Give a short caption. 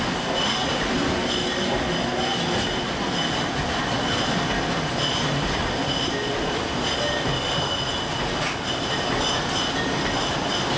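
Wine bottling line running.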